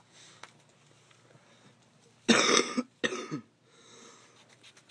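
A person coughing twice in quick succession about halfway through, close to the microphone, after a few seconds of faint handling ticks.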